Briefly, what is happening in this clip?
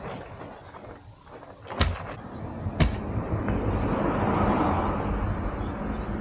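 Insects trilling steadily in a high, even tone throughout.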